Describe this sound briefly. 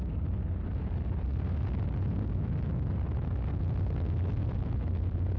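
Ariane 5 rocket lifting off.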